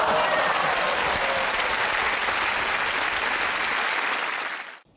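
Studio audience applauding, with a trace of laughter at the start; the applause cuts off abruptly about four and a half seconds in.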